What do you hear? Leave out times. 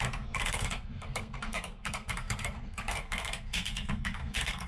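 Fast, continuous typing on a custom mechanical keyboard (YMDK Wings hotswap board with Akko Jelly Black linear switches and Akko Neon keycaps): a dense run of key clacks.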